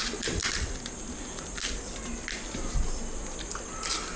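Crisp fuchka (pani puri) shells cracking and crunching as they are handled and bitten, a handful of sharp, irregular crackles with the loudest right at the start.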